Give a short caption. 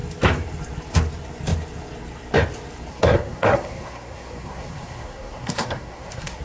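Wooden beehive frames clunking against one another and against the rim of a metal barrel steam wax melter as they are lifted out.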